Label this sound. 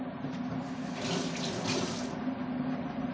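kitchen sounds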